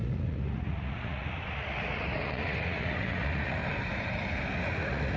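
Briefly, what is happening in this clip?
Dassault Rafale fighter jets' twin turbofan engines at takeoff power as the jets roll and lift off the runway: a loud, continuous jet rush with a whine that shifts in pitch.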